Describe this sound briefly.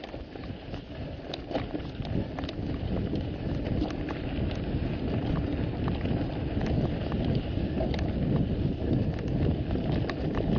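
Mountain bike riding a dirt singletrack, heard from a helmet camera.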